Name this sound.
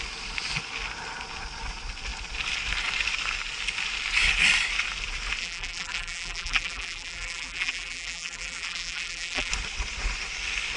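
insect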